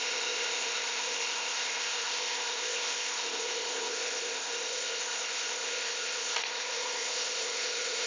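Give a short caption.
Metal lathe running steadily with a constant hum while a hand file is worked against the spinning white plastic workpiece.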